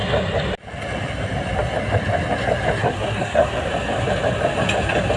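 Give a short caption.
Heavy diesel engine running steadily with a fast, even pulsing beat, typical of a dump truck or wheel loader at work.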